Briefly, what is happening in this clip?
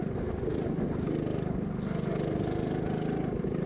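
Go-kart engine heard up close from the kart, its revs repeatedly rising and falling as it accelerates and lifts through the corners.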